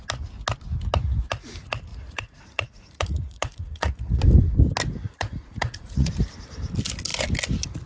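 Wooden mallet knocking on the spine of a knife to baton it down through a small block of firewood, a quick series of sharp wooden knocks about three a second as the kindling splits. Bursts of low rumble come in between, heaviest about halfway through.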